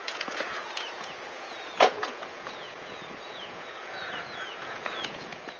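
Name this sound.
plastic bag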